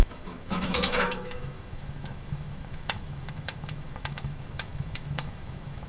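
Small fire of kindling sticks crackling in a sheet-metal wood stove with its door open: irregular sharp pops and ticks, about three a second, from a fire that has only just caught.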